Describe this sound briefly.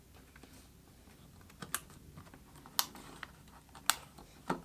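Hands working a leather saw sheath and a pax saw on a cutting mat: scattered taps, clicks and light knocks.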